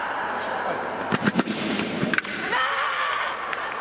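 Sabre fencing exchange: sharp metallic clicks and knocks of blades meeting and feet striking the piste, in a quick cluster a little over a second in and another about two seconds in, over the murmur of voices in the hall.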